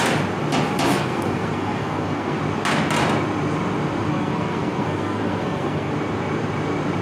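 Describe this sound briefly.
Dishes and food knocking on a stainless steel kitchen counter during plating.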